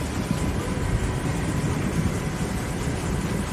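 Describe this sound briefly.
Steady din of engines and machinery running, with a faint steady whine, and people talking in the background.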